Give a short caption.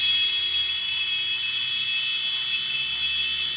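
Fire hydrant spouting a high-pressure water jet.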